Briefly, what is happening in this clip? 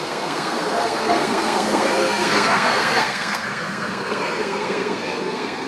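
Outdoor background noise.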